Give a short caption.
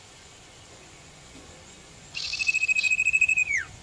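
Sirtu songbird singing.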